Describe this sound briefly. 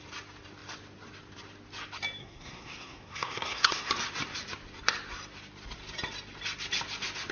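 A cloth rubs and wipes over bare sheet-steel parts of a Tonka T6 toy bulldozer, with light knocks as the metal parts are handled.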